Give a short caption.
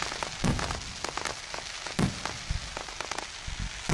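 Aerial fireworks display: shells bursting in a string of sharp, irregularly spaced bangs, with stretches of dense crackle between them.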